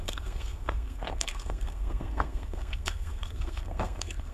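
Close-miked chewing of crusty bread: irregular crisp crunches and crackles, with a steady low hum underneath.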